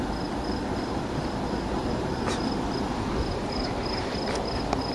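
A cricket chirping in an even rhythm, about four high chirps a second, over low handling noise with a few light clicks.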